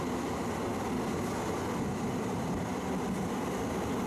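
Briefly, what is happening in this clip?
Muni Metro light rail vehicle running at speed, heard from outside the car: a steady, loud rumble of steel wheels on rail with a faint, steady high whine over it.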